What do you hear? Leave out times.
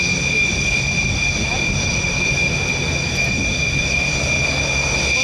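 Dassault Rafale's twin turbofan jet engines running at taxi power: a steady high-pitched whine of several held tones over a low rumble.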